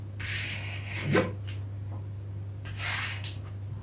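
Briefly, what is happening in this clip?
A hand sliding over the plastic film covering a diamond painting canvas: several soft swishing rubs, with a few sharp crinkles of the film.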